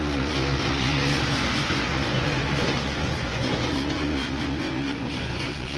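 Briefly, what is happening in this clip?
Pedestal buffing machine running steadily, its cloth buffing wheel polishing a red plastic tail light lens: a steady motor hum under a loud hiss of the wheel on the plastic.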